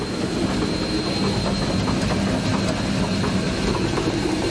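Narrow-gauge steam locomotive under way, heard from its cab: a steady rumble with rapid, irregular clicking and clattering from the wheels on the rails and the running gear.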